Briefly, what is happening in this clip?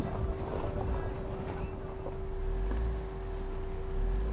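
Ford Bronco Sport driving slowly over a rough dirt trail: the engine and drivetrain run under a heavy low rumble with a steady hum, while tyres crunch over stones and ruts. Wind buffets the microphone.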